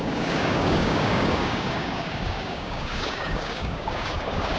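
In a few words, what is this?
ocean waves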